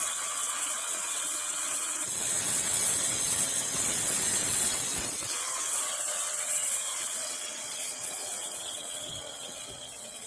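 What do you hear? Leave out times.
Angle grinder with a diamond cutting disc running at speed and cutting through a steel pipe. The grinder's loud, hissing cutting noise comes and goes as the disc bites.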